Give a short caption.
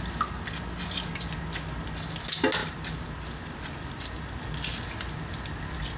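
Kitchen tap running into a stainless steel sink, splashing onto chicken wings in a metal bowl.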